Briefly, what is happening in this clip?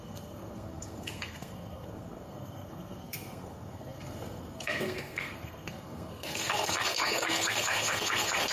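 A fork beating an egg into a creamed butter-and-sugar mixture in a glass bowl: fast, even clicking and scraping against the glass.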